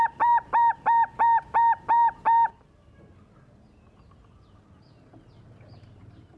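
Young silver-morph zebra dove (perkutut) singing: a quick opening followed by a run of about nine short, evenly spaced cooing notes, about three a second, stopping about two and a half seconds in.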